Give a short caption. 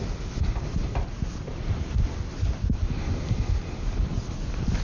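Felt eraser wiping a chalkboard in quick irregular strokes, heard as low rubbing thumps and scrapes.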